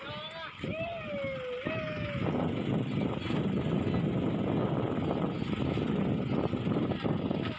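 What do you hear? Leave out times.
Steady, loud noise aboard an outrigger fishing boat at sea.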